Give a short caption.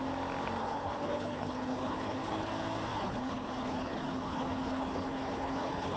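Porsche 964 911 race car's air-cooled flat-six heard from inside the cockpit at speed, its note holding steady for long stretches.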